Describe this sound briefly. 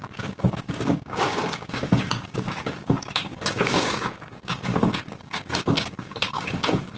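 Two people eating rice and chicken curry with their hands: irregular wet chewing and lip-smacking, with fingers mixing rice against steel plates.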